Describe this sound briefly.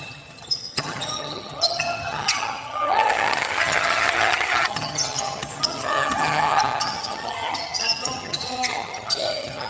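Basketball game sounds on a hardwood court: a ball dribbling, sneakers squeaking in short high squeals several times, and indistinct voices of players and bench calling out.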